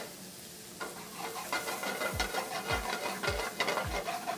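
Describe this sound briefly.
Diced ham, chorizo, onion and chile sizzling in a metal sauté pan over a gas flame, stirred with a wooden spatula that scrapes and clicks against the pan.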